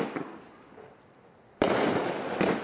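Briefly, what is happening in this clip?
500-gram multi-shot firework cake (Flashing Fireworks Anaconda) firing its shots one after another.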